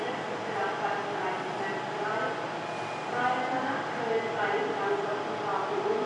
Mannheim Hbf, Willy-Brandt-Platz, Mannheim, Deutschland - platform announcementsstorm sabine train canceld
after the storm sabine the rail traffic in germany collapsed for some hours, here a recording of the main station mannheim with corresponding announcements.
zoom h6